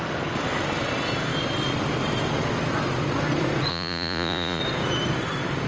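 Dense motorbike and scooter traffic running steadily through a street intersection, a constant din of small engines. A short, high squeal sounds about three and a half seconds in, and a brief sharp sound comes near the end.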